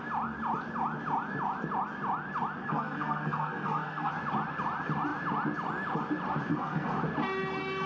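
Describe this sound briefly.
Police vehicle siren in a fast yelp.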